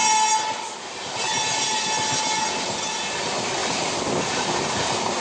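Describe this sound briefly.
Vaishali SF Express's electric locomotive sounding its horn as it runs through the station: two long blasts.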